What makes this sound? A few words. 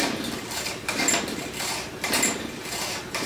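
pull starter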